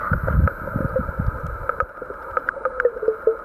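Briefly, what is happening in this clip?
Underwater sound picked up by a camera submerged in a lake: a steady muffled rush of water, with scattered clicks and low thumps.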